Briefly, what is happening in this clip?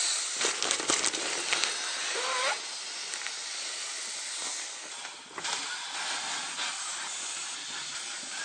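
Nylon sleeping pad, stuff sack and bedding rustling and crinkling as they are handled.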